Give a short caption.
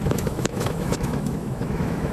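Mack semi-truck's diesel engine running as the truck rolls slowly, heard from inside the cab as a steady low rumble.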